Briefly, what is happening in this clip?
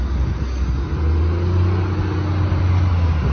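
Heavy diesel engine of a wheel loader running close by.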